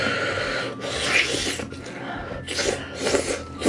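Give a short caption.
A person blowing several times on a steaming spoonful of hot sujebi dough from a spicy fish stew.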